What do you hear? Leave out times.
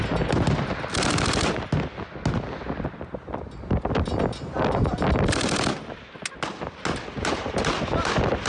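Machine-gun fire close by: rapid shots in bursts throughout.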